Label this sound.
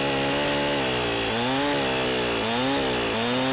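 chainsaw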